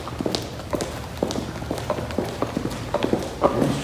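Footsteps of a couple of people walking on a hard, smooth floor: sharp, irregular clicks, several a second, from hard-soled shoes.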